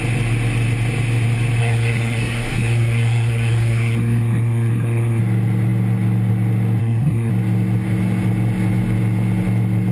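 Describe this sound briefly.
Engine of an Air Creation Tanarg microlight trike running steadily at takeoff and climb power, a loud, even drone.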